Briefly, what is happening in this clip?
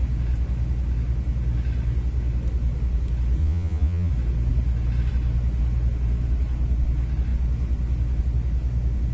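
Steady low background hum.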